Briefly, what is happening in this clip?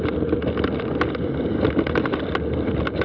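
Mountain bike descending a dry dirt trail, heard through a mounted action camera: a steady rumble and rattle of tyres and frame over the ground, broken by many sharp knocks and clatters from bumps, roots and stones.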